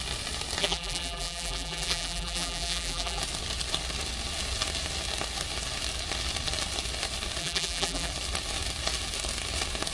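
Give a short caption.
Raw ribeye steak sizzling under a red-hot nickel ball resting on it, a steady frying hiss with scattered small crackles as the meat's juices and fat boil off as steam.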